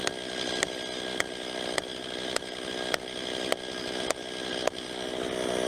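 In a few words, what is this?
hammer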